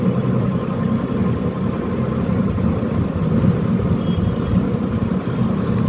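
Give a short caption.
A steady low mechanical hum, like a motor running, with a faint thin tone above it.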